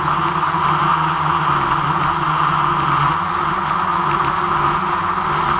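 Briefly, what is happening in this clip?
Drone's propellers and motors humming steadily in flight, picked up by the drone's own onboard camera microphone.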